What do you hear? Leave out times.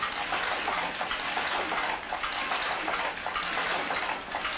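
Double-width Griffith rapier loom, driven by bicycle pedals, starting up and weaving at speed.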